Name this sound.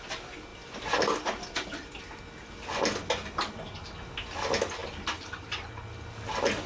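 motorcycle forks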